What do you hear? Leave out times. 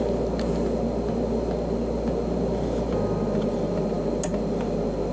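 Steady low background hum and hiss.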